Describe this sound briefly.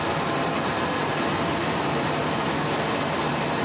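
Open-end rotor spinning machine running.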